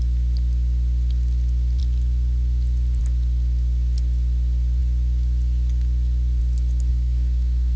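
Steady low electrical hum with several evenly spaced overtones, and a few faint light clicks now and then.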